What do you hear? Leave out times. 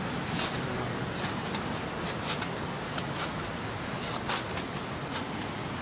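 Steady rushing noise of a storm outdoors, with scattered sharp ticks through it.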